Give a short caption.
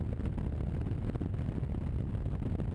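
Honda Varadero V-twin motorcycle running at a steady road speed, with a steady low engine drone and wind rushing over the on-board microphone.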